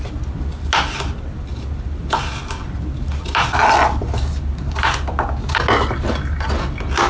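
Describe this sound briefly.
A wooden spoon scraping and knocking inside an aluminium pot as rice is stirred.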